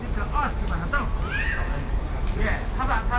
Penglai Park, Shanghai - in the park
Sitting in the park's entrance, Nearby residents into and out of the park, Binaural recording, Zoom H6+ Soundman OKM II